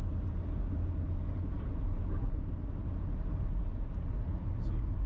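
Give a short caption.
Steady low rumble of a car cruising at highway speed, engine and tyre noise heard from inside the cabin.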